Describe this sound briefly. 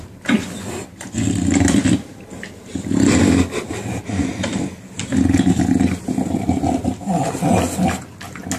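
English bulldog's breathing and eating noises at a stainless steel bowl of raw minced meat, coming in irregular bursts with short pauses between them.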